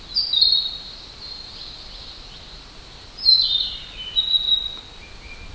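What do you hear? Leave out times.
Forest ambience.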